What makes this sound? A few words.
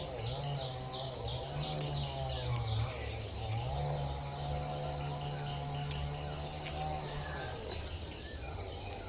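insects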